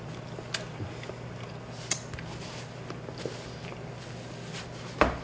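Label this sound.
handling noise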